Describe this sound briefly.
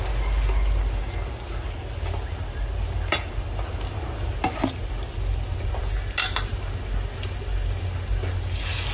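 Small-shrimp batter fritters sizzling in hot oil in a frying pan.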